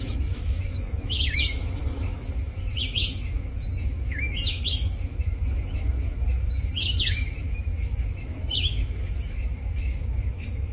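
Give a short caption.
Riding a bicycle.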